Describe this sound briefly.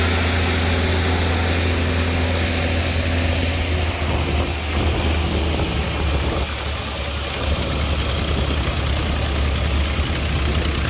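Antique tractor engines running at low speed as tractors pass one after another.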